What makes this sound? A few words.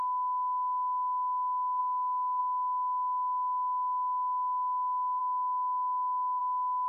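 test tone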